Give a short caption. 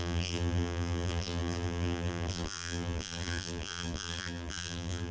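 Metal spoon and fork clinking and scraping against a ceramic plate while eating.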